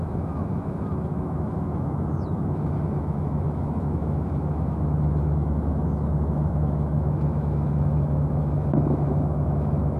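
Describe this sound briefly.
Outboard motors of nori-farming boats running at speed as the boats pass, a steady low drone.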